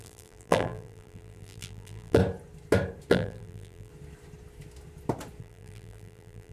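Wooden beehive frame knocked hard against the steel drum of a steam wax melter, five sharp wooden knocks with a short ring, two of them close together, then a lighter knock near the end, to shake the melted beeswax off the frame. A faint steady hum runs underneath.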